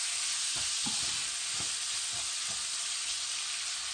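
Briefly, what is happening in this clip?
Diced lamb sizzling as it browns in a frying pan.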